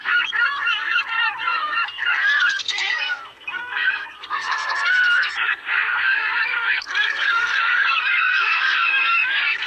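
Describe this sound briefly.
A flock of birds calling.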